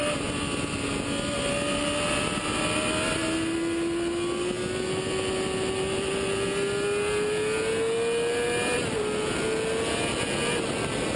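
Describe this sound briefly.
Motorcycle engine at speed on a race track.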